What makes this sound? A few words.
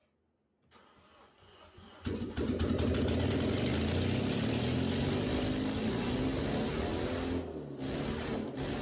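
car engine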